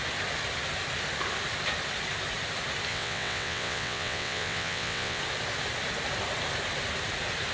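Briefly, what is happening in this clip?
Water jets of a large public fountain splashing into the basin.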